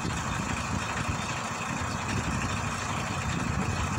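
Diesel engine idling with a steady, low, uneven rumble, most likely the mobile crane's engine running to power its hydraulic system.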